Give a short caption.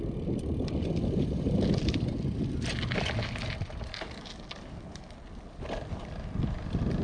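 Wind buffeting the microphone of a camera riding on a moving bicycle.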